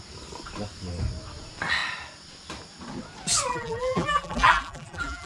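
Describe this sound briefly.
Dog whining and yelping: a few short calls.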